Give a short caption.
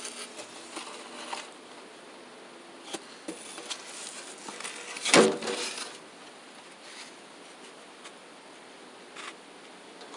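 Corrugated cardboard sheets being handled on a tabletop: sliding, scraping and rustling in scattered bursts.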